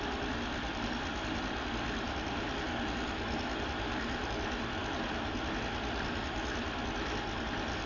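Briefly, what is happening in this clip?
Milling machine running a large fly cutter fitted with a TNMG434 carbide insert, taking a facing cut across a metal plate: a steady, even machining noise of motor, spindle and cutting.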